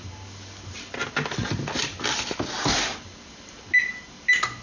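Canola oil poured from a plastic jug into a stainless steel pot, with handling noise and a knock as the jug is set down, then two short beeps half a second apart from the electric range's touch control panel as the burner is switched on.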